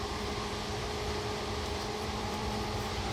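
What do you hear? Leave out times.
Seibu 2000 series electric train running between stations, heard from inside the car: a steady rumble of wheels on rail with several faint steady tones from the running gear.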